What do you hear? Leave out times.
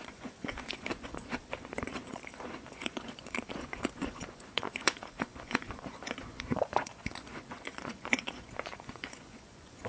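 Close-miked chewing of a mouthful of strawberry and cream cake.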